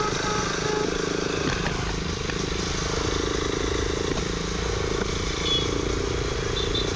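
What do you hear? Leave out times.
Motorcycle engine running while riding in traffic, a steady drone over a noisy rush of road sound.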